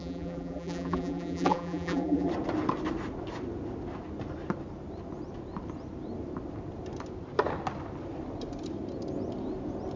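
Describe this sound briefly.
Tennis ball being struck by rackets and bouncing on the court during a rally.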